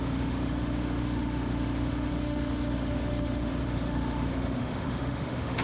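Backhoe loader's diesel engine running steadily under load, its drone easing off shortly before the end. Right at the end, bricks and dirt start clattering into the steel bed of a dump truck as the bucket empties.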